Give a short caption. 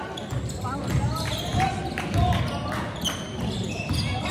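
Basketball dribbled on a hardwood gym floor, with repeated low thumps, under the voices of spectators and players talking and calling out.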